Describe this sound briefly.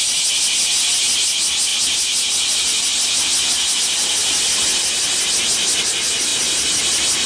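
Loud, steady high-pitched shrill hiss with a fast flutter, over a faint low rumble of freight trains in the rail yard.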